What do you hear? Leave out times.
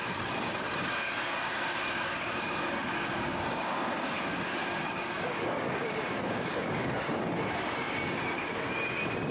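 Airbus A300B4-605R's two turbofan engines at takeoff thrust as the airliner climbs out: a steady jet roar with high whining fan tones.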